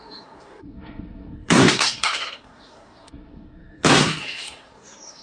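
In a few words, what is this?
action figure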